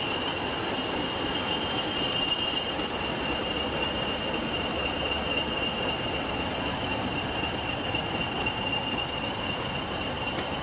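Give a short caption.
English Electric Class 40 diesel locomotive running past hauling coaches, its 16-cylinder turbocharged engine giving the high turbocharger whistle the class is known for.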